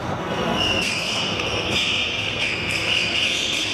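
Sports-hall noise during an indoor tchoukball game: a steady hiss with scattered short knocks, a ball bouncing, echoing in the large hall.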